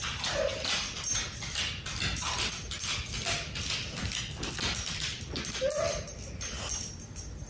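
A dog whining faintly, with two short whines about half a second in and about five and a half seconds in, amid light irregular clicks of its claws on a hardwood floor.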